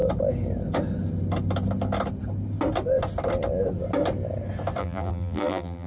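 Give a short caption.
Metal wrench clicking and clinking at irregular moments while a fuel-line fitting is unscrewed.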